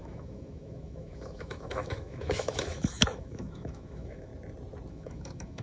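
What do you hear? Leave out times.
Handling noise around a plastic insect box: scattered light clicks and knocks.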